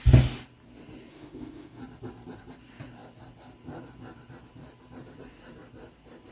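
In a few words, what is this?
pastel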